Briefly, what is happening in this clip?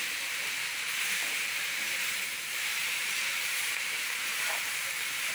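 Chopped water spinach frying in mustard oil in an aluminium kadai, a steady sizzling hiss, while a spatula stirs and turns the greens with occasional scrapes against the pan.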